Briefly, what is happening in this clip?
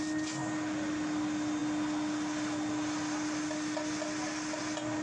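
Steady whir of a running machine motor with a constant hum, during repair work on a pressing machine.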